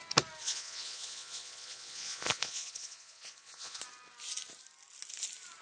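Honeybees buzzing close around the hives, their hum rising and falling in pitch as they fly past. Two sharp knocks, about half a second and two and a half seconds in.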